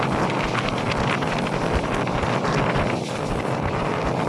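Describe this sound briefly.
Wind rushing over the microphone at the open window of a moving passenger train, mixed with the train's steady running noise on the rails.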